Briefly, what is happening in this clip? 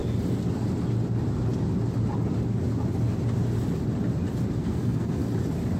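Escalator running: a steady mechanical hum with a low drone under a broad rumble, and a few faint clicks now and then.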